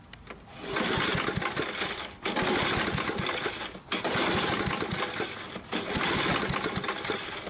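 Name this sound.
lawnmower engine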